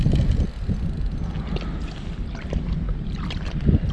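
Wind buffeting the microphone, a steady low rumble that is loudest about the first second, over water lapping at a small inflatable boat, with scattered light clicks and ticks.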